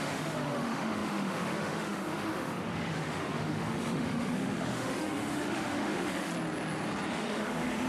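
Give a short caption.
A field of hobby stock race cars running hard on a short oval, several engines overlapping, their pitch rising and falling as cars pass.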